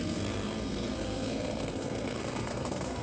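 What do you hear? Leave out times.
Sport quad (ATV) engines revving hard as the quads race across sand.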